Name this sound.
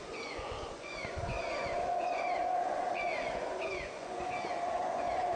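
howler monkey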